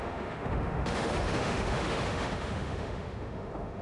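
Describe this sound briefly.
Thunder: a loud crack that rolls on and slowly fades.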